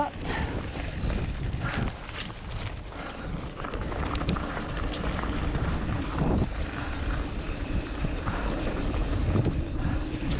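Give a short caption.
Norco Sight A1 mountain bike running fast down a dirt trail: tyres rolling over loose dirt and gravel, with sharp knocks and rattles from the bike now and then and wind rushing over the camera microphone.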